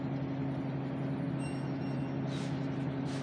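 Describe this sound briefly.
Large vehicle's engine idling, heard from inside the cab as a steady low hum, with a few faint clicks and rattles over it.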